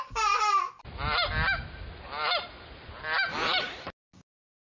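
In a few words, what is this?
goose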